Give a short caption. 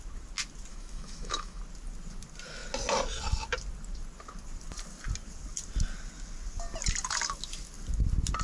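Cooking in a pot: a metal utensil knocks and clinks against the cookware at irregular moments, among liquid sounds.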